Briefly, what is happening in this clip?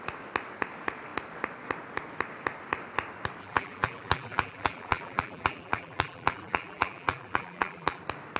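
Standing ovation: a roomful of people applauding steadily.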